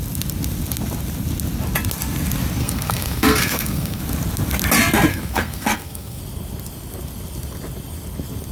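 Wood campfire crackling, with several sharp metal-and-glass clinks, some ringing briefly, between about two and six seconds in as the glass lid of a stainless-steel pot oven is handled and lifted off.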